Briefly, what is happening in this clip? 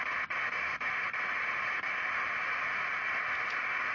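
Software-defined radio receiver playing steady shortwave static around 14 MHz in AM mode.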